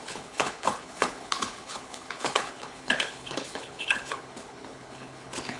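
Irregular plastic clicks and knocks as the cover of a Deltec media reactor, packed with carbon beads, is fitted and turned into place by hand.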